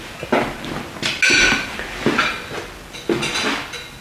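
Dinner plates and cutlery clinking as they are carried and handled: four separate clinks, the loudest about one and a half seconds in, with a brief ring.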